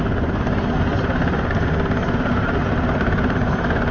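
Steady drone of a P-3C Orion's four Allison T56 turboprop engines as the aircraft flies past, with a higher whine that rises a little near the end.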